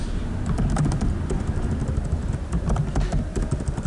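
Typing on a computer keyboard: a run of irregular keystroke clicks, several a second.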